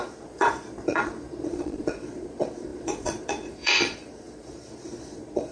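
Light knocks of a glass bowl against a metal pot, about two a second, as grated coconut is scraped out of the bowl into the pot, with one louder knock about three and a half seconds in.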